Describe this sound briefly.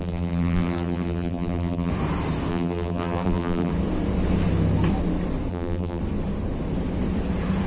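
City bus running along the road, heard from inside the cabin: a loud, steady low drone of engine and road noise, with a few low engine tones that shift slightly as it drives.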